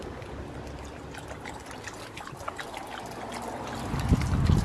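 Water trickling from an outdoor garden tap while a black German Shepherd laps at the stream, making a run of small wet clicks. A louder low rumble comes near the end.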